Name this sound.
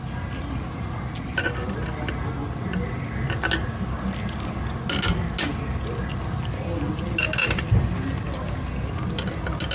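ratchet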